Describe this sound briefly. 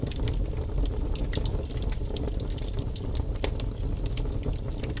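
Wood campfire crackling, with frequent sharp, irregular pops over a steady low rumble.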